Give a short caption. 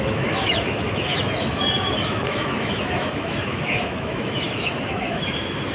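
Outdoor ambience.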